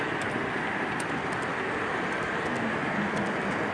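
Model freight train rolling past on a layout track: a steady rushing noise of wheels on rails, with a few light clicks.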